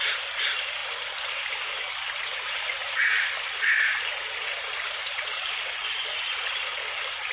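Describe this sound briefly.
Forest ambience: a steady hiss under scattered short animal calls, some single and some in quick pairs.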